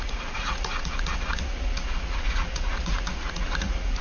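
Stylus tapping and scratching on a tablet screen while handwriting, a run of irregular light clicks over a low steady hum.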